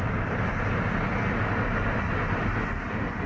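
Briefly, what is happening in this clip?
Jet aircraft engines at takeoff power: a steady rumble with a faint whine.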